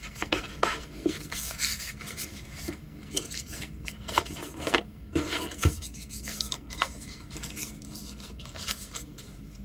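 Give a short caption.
A sheet of A4 paper being folded and creased by hand.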